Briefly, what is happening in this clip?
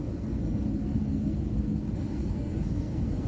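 Cabin noise of an Airbus A320 on final approach, heard from a window seat over the wing: a steady jet-engine and airflow drone with a low steady hum.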